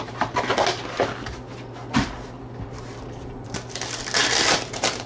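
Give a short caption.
Panini Contenders Football hobby box and foil card packs being handled and opened by hand: irregular crinkling and tearing of pack wrappers mixed with sharp clicks and taps of cardboard.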